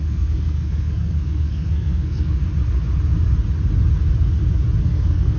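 Steady low rumble throughout, with two faint, brief high chirps about two seconds in.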